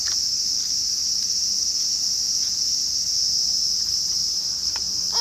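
A loud, steady chorus of cicadas shrilling without a break, with a toddler's short voice rising and falling right at the end.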